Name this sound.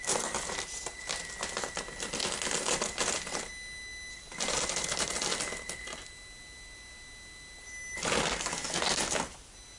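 RC crawler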